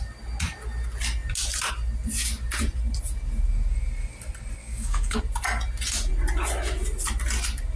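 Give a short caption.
Playing cards being dealt one at a time onto a desk mat: a run of short, sharp clicks and slaps as each card comes off the deck and lands, with the deck being handled between them.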